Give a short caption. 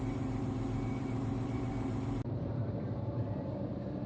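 John Deere 1270G harvester's diesel engine running steadily, heard from inside the cab.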